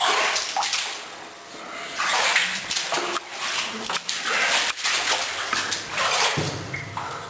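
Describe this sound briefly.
Footsteps wading through water on a flooded mine-tunnel floor.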